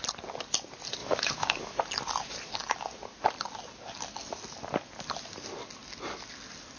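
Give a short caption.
Close-miked wet chewing and lip smacking of soft, cream-layered rainbow crepe cake, with many short clicks and an occasional fork cutting into the cake.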